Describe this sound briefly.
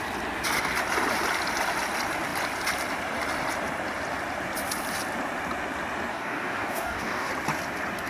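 Steady rush of a shallow, fast-flowing river, with scattered short splashes and knocks as a woman wades and works a hand net in the water.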